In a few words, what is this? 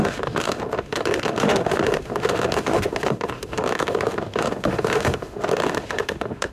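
plastic packaging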